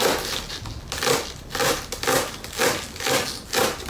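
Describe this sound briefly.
Kitchen knife mincing garlic chives on a cutting board.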